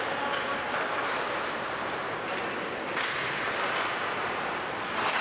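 Ice hockey game in a rink: a steady hall hubbub with two sharp knocks of stick or puck on the boards, about halfway through and again near the end.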